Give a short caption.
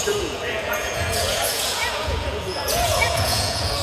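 Pickup basketball game on a hardwood court: the ball bouncing and dribbling, with sneakers squeaking and players calling out.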